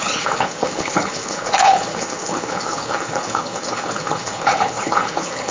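Thin fish curry boiling in a pan: a steady bubbling hiss with scattered pops, and a few brief louder pops along the way.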